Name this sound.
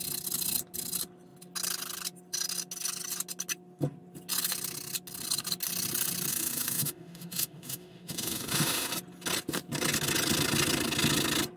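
sandpaper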